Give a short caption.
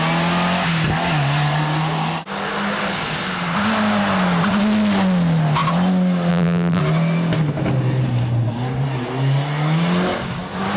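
Rally car engine revving hard under full throttle, its pitch climbing and dropping again and again with gear changes and lifts.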